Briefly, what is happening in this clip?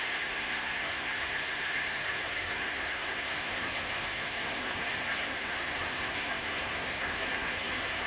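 Sawmill machinery running steadily.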